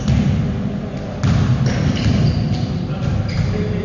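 Basketball bouncing on a wooden court floor, several irregular bounces as it is dribbled.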